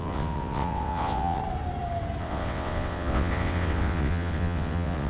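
Air compressor running while a motorcycle's rear tyre is inflated through a hose, with a steady low rumble. A whine slides slowly down in pitch over the first four seconds.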